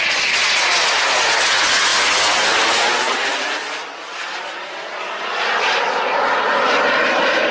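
Fighter jet's engines heard loud from the ground as the jet manoeuvres overhead, a continuous roar with a slow, swirling sweep in its tone; it fades somewhat about halfway through, then swells back up.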